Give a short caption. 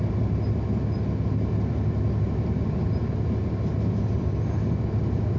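Heard from inside the cabin of a 2010 NABI 416.15 (40-SFW) transit bus: its Cummins ISL9 inline-six diesel engine running in a steady, unbroken drone.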